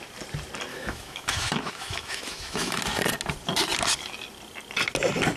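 Handling noise: irregular rustling, scraping and knocks of things being handled and moved close to the microphone, in several short bursts.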